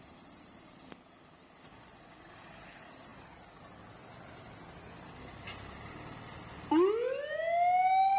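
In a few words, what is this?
fire truck siren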